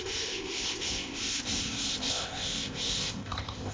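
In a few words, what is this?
cloth wiping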